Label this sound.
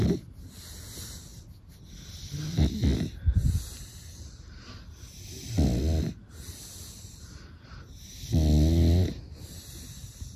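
dog snoring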